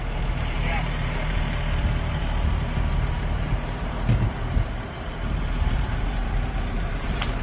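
A steady low engine hum that holds unchanged throughout, with a brief low knock a little past four seconds in.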